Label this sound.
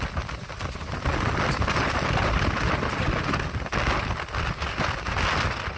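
wind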